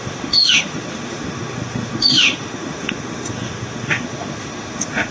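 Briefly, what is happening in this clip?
A bird calling over near-silent outdoor background.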